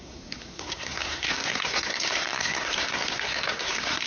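Applause by a group of people clapping, starting about a second in and quickly growing louder into steady clapping.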